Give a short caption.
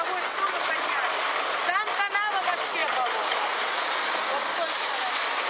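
Steady rush of sewage water pouring out of an opened manhole onto the street, with voices over it.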